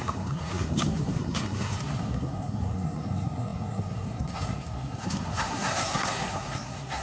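River water splashing as swimmers dive and kick at the surface, with splashes about five seconds in and again near the end, over a steady low rumble.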